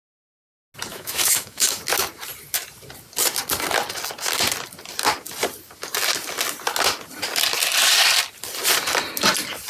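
Cut plastic binder rings being worked out of the punched holes of a thick stack of paper pages: a quiet run of irregular sharp clicks and paper rustling, starting about a second in.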